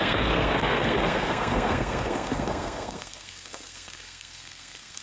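A clap of thunder rumbling deep and loud for about three seconds, then dying away, leaving light rain pattering.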